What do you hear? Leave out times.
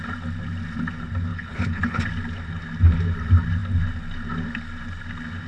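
Water rushing along the hulls of a trimaran under sail: a steady rush with a few heavier thumps of water against the hull.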